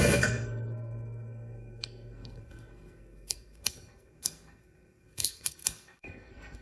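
Hydraulic press pump motor running, cutting off about half a second in and humming down as it stops. Then a series of sharp metal clicks, single and in a quick cluster, as the press's hand control valve lever is worked.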